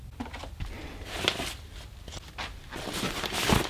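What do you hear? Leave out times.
A canvas shoulder bag being handled and packed: rustling and scraping of fabric and gear.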